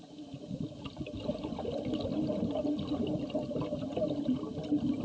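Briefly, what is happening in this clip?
A scuba diver breathing through a regulator underwater.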